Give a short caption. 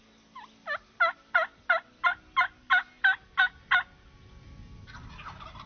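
Wild turkey yelping.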